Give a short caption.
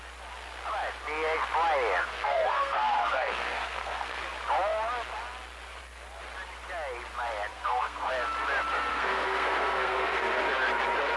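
A distant station's voice coming in weak and warbly through a CB radio's speaker, in bursts, over a steady low hum.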